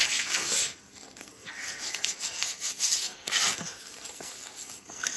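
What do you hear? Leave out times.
Hands pressing, rubbing and squeezing crumbly white powder in a bowl, giving soft crunching and rubbing sounds. They come in three main bursts.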